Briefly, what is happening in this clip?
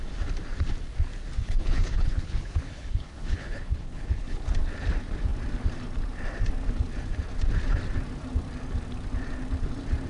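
Mountain bike riding down a dirt singletrack: tyres rumbling over the ground and the bike rattling over bumps.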